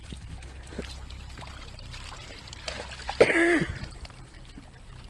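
Wellington boots splashing and squelching through wet mud and shallow water, with scattered small splashes. About three and a half seconds in there is a loud, short vocal sound, slightly falling in pitch.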